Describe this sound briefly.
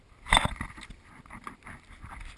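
Water sloshing and gurgling around a camera's waterproof housing held underwater, coming in irregular muffled surges.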